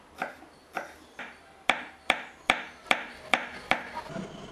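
Kitchen knife slicing green chillies on a wooden cutting board: about ten sharp knocks of the blade on the board, roughly two to three a second, louder in the second half.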